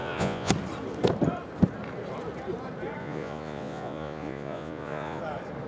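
About five sharp smacks in the first two seconds of a practice drill, over people talking in the background.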